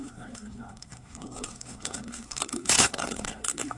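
Foil wrapper of a trading-card pack crinkling and tearing open. There is a run of small crackles and a loud rip about three seconds in.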